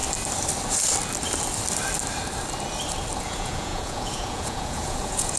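Dry grass and brush rustling and crackling under puppies' paws and a kneeling man, in short bursts with the strongest right at the start and about a second in, then fainter. A few faint short chirps sound among the rustling.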